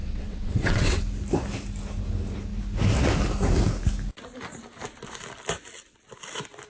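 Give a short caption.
A small dog yaps a few times over a loud low hum.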